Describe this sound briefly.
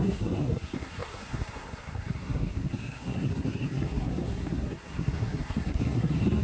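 Wind buffeting the microphone: a loud low rumble that swells and dips in gusts.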